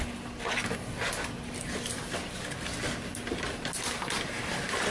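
Kitchen knife cutting through rolled cookie dough and knocking on a stone countertop: faint, scattered clicks and light scrapes, the sharpest a little under four seconds in.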